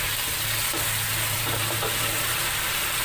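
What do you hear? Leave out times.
Ground spice paste sizzling as it fries in oil in a metal wok.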